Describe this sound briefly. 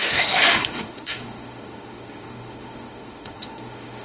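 Small fly-tying tools handled at the vise.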